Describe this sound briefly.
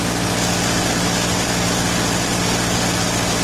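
Steady machine hum from the arc-welding set during stick welding on a tractor track roller.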